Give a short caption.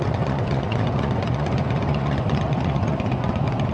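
Harley-Davidson air-cooled V-twin motorcycle engines idling steadily at a stop.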